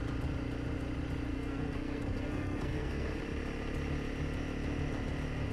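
Honda CRF300 Rally's single-cylinder engine running steadily as the motorcycle is ridden along a dirt road.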